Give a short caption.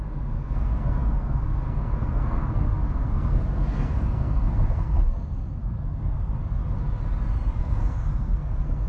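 Mercedes-Benz E-class driving through city traffic: a steady rumble of engine and tyre noise.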